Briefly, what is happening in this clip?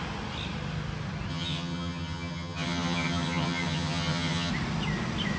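Diesel V6 engine of a 2008 Sprinter van.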